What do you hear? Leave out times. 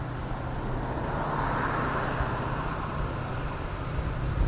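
VIA Rail diesel locomotive running as it approaches, a low engine drone under a steady hiss.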